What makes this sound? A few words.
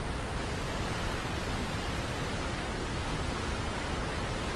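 waterfall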